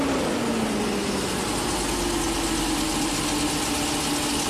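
Ford E450's 6.8-litre V10 engine running at a fast idle of about 1,000 to 1,150 rpm, heard from inside the bus cab. It is misfiring, with cylinders 8 and 9 dead during a scan-tool power balance test.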